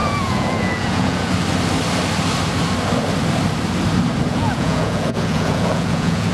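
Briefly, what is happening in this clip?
Jet ski engine running steadily as it planes, its hum shifting a little in pitch, over the loud rush of churning water and spray, with wind on the microphone.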